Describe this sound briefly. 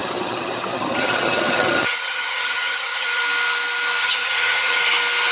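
Bandsaw running and cutting through a thick board, with a steady whine over the noise of the cut.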